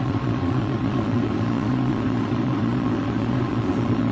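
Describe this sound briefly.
Steady machine hum: a constant low drone with a higher tone above it, over an even hiss.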